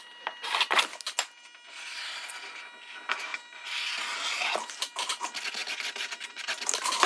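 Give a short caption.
Sharpie marker drawing on pressed paper.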